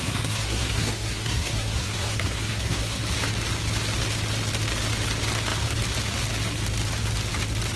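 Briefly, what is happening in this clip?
Heavy rain pelting the windshield and roof of a moving Ford F-150 pickup, heard from inside the cab as a steady dense hiss. A steady low drone from the truck on the road runs underneath.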